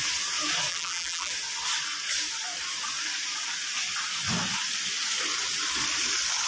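Steady hiss of running rainwater flooding a hospital ward's tiled floor.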